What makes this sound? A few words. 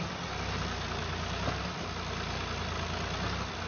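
tractor engine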